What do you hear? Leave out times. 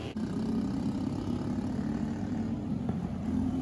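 Racing kart engines running at speed.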